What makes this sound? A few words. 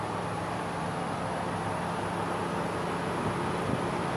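ambient noise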